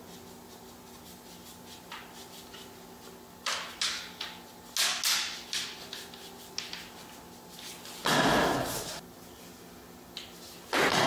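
Bamboo kendo shinai knocking together: a few light taps and clicks, then two loud hard knocks about eight and eleven seconds in, each ringing on in the echoing hall.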